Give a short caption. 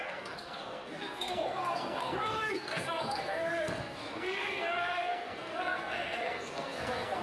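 Spectators' voices talking and calling out in a gymnasium during a basketball game, with a basketball bouncing on the hardwood court as play runs up and down the floor.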